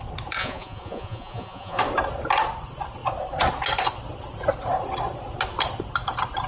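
Irregular light clicks and taps of engine-bay parts being handled as a connector bracket is positioned on a VW/Audi 2.0T TSI engine.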